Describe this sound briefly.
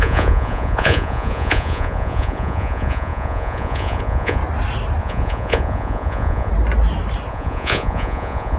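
Scattered metallic clicks and clacks of a Raleigh Swift folding bike being folded by hand, as the pedal and the handlebar stem catches are worked.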